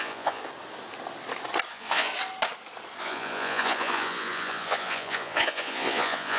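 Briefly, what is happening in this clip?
Skateboard wheels rolling on concrete, with many sharp clacks of the board striking the ground, scattered irregularly.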